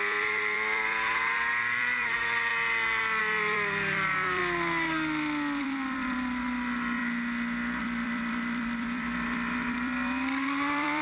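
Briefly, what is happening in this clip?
Sportbike's inline-four engine at race pace, its revs climbing and falling in long sweeps through gear changes and corners.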